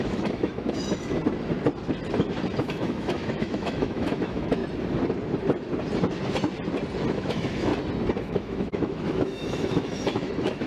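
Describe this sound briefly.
Freight train of railway tank cars rolling past close by, steel wheels clicking over the rail joints.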